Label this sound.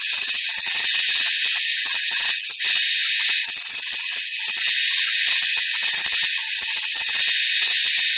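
band saw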